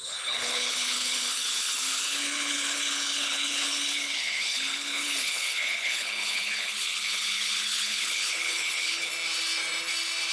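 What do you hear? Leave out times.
Cordless die grinder running at high speed while porting the intake port edge of a cast-iron Mazda 13B rotary side housing, grinding metal away.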